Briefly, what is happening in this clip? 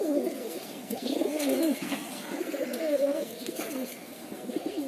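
A flock of domestic pigeons cooing, many low overlapping calls with no break, and scattered short clicks among them.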